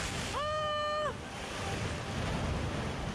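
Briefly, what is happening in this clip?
Ocean waves surging and breaking over rough limestone rocks at the shoreline, water rushing into the gaps between them, with wind buffeting the microphone.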